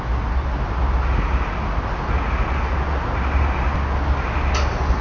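Steady low rumble and hiss of background noise, heard from a roller coaster car standing in the station before the ride, with a faint click near the end.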